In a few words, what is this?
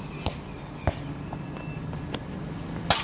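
clicks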